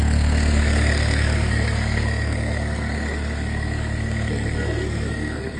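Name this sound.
excavator engine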